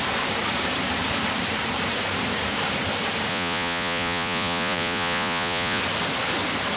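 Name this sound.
ambient noise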